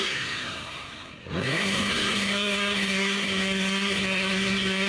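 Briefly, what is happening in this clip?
Two-stroke chainsaw bucking a log.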